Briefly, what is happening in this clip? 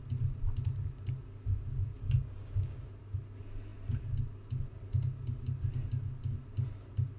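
Computer keyboard keys and mouse buttons clicking at irregular intervals over a low rumble.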